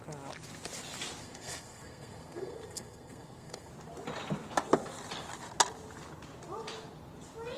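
Indistinct voices talking in short snatches, with a few sharp knocks about four and a half and five and a half seconds in.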